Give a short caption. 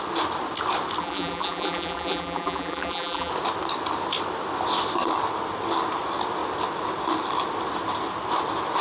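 Close-miked chewing and wet mouth sounds of a person eating spicy chicken feet and fried noodles by hand: a run of short clicks and smacks.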